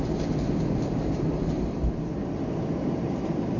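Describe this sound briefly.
Steady cabin noise of an Airbus A320-family airliner taxiing, heard inside the cabin: the jet engines running at idle with a low, even hum and a few faint ticks and rattles.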